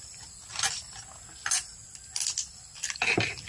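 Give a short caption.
Cockle shells clicking and clattering as gloved hands pry cooked cockles open over a wooden mortar, a run of scattered sharp clicks with handling noise between.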